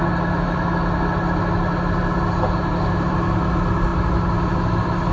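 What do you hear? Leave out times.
Fishing boat machinery droning steadily.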